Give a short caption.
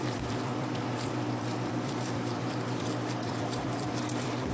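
A steady low machine hum throughout, with a few short sharp clicks and knocks scattered through it, about five in all.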